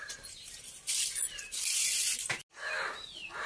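Two short bursts of rustling, hiss-like noise, then after an abrupt cut a few birds calling, with one short descending chirp.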